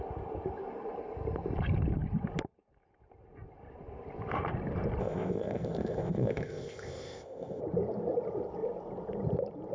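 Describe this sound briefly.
Underwater scuba recording: muffled rumbling and gurgling of regulator breathing and exhaust bubbles, swelling and fading.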